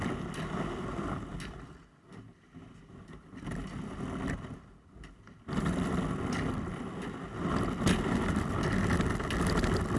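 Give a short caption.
Kayak hull crunching and scraping through a thin sheet of river ice.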